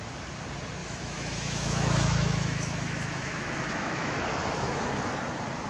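A vehicle passing: a rush of noise that swells to its loudest about two seconds in, with a low hum at the peak, then eases to a steady level.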